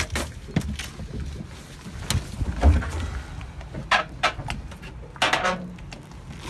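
Handling noise with scattered clicks and knocks over a low rumble, a low thump a little over two and a half seconds in, and louder scraping rustles around four and five seconds in.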